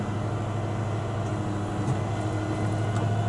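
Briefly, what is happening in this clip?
Heavy snow-removal machinery engine running: a rumble that builds over the first part.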